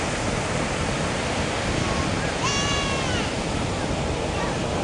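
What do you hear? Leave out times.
Surf breaking and washing up a sandy beach, a steady rush of waves.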